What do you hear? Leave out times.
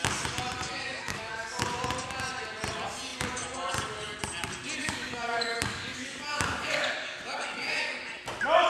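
Basketballs dribbled on a hardwood gym floor, many sharp bounces echoing in a large hall, with indistinct voices throughout.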